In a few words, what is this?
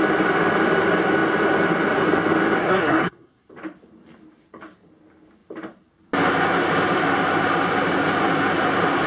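lathe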